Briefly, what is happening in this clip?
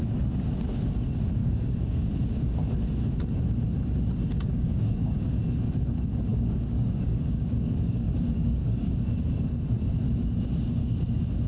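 Steady low rumble of a Tokaido Shinkansen bullet train at speed, heard from inside a passenger car: wheels running on the rails and air rushing past the body.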